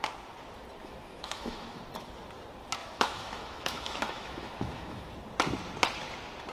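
Badminton rally: a string of sharp racket strikes on the shuttlecock, roughly one every half second to a second, over steady arena background noise.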